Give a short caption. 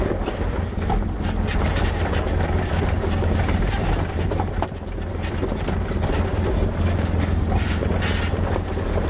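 Polaris RZR side-by-side UTV engine running at a steady pace while driving a rocky dirt trail, with knocks and rattles from the bumpy ride.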